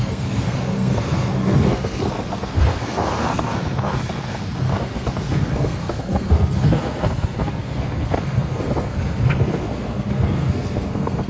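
Wind buffeting the microphone over the rush of water past the hull of a small fishing boat under way on open sea; a loud, gusty, steady noise that cuts off suddenly near the end.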